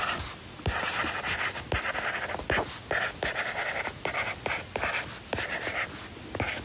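Stylus writing on a tablet: faint, irregular taps and short scratches as each handwritten stroke is made.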